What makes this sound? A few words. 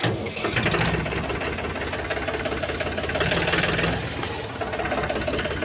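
tractor engine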